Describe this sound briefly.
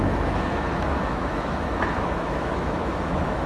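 Steady low rumble of distant city traffic, with a faint steady whine running under it.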